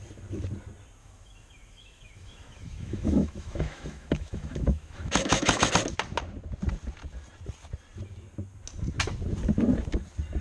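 Airsoft rifle firing a rapid burst of sharp clicking shots about five seconds in, with a few more single shots a few seconds later. Low thumps and rumble from movement run underneath.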